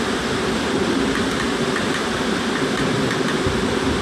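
A steady hiss of background noise with a few faint, sharp clicks in the middle, typical of the front-panel channel buttons of a set-top box being pressed to step through channels.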